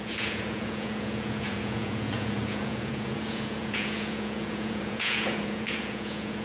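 Snooker balls clicking: the cue strikes the cue ball and the balls knock together in several sharp clicks, the loudest about five seconds in, over a steady low hum.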